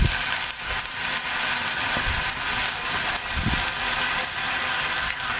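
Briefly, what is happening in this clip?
Food sizzling in hot oil in a cooking pan.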